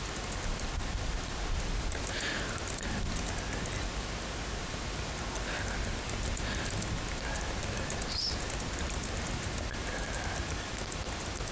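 Soft, irregular tapping on a computer keyboard, close to the microphone.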